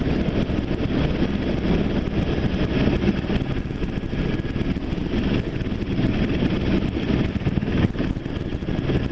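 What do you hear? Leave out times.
Rescue helicopter running on the ground with its rotors turning just after touchdown: a steady engine and rotor din.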